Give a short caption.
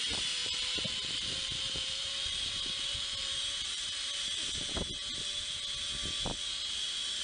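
Zipline trolley's pulleys running along the steel cable with a steady whine that climbs a little as the rider gathers speed, over rumbling wind noise. A clatter of harness gear comes at the launch, and a few knocks follow.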